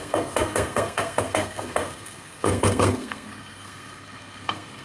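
Wooden spoon stirring tomato paste, onions and peppers in an enamel pot, knocking against the pot about four times a second for two seconds, then a short flurry of knocks and scraping. After that the paste fries with a faint sizzle, and there is one more knock near the end, as the paste is fried off to lose its raw smell.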